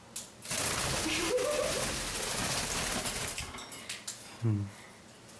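Green-cheeked conures' wings flapping in a flurry for about three seconds, starting about half a second in, as the startled birds take off from the cage top.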